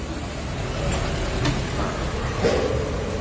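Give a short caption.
Low, steady rumble of passing road traffic.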